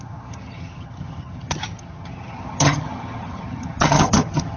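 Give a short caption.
Handling noise: scattered light clicks, knocks and scrapes over a low steady hum.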